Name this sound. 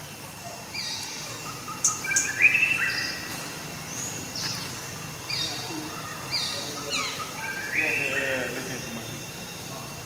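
bird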